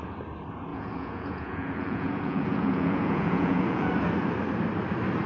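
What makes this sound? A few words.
fire engine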